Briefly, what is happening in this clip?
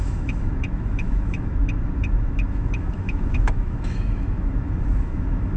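A car driving on an expressway.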